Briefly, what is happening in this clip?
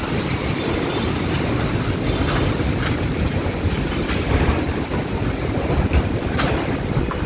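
Dust storm wind blowing hard and buffeting the microphone in gusts, with a few brief clatters.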